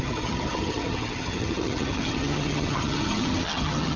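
JCB 3CX backhoe loader's diesel engine running steadily as the machine moves with its front bucket loaded, with one brief knock near the end.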